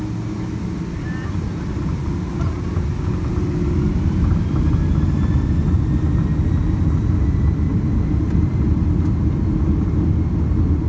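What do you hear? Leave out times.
Boeing 767-300's twin turbofan engines spooling up to takeoff thrust, heard from inside the cabin.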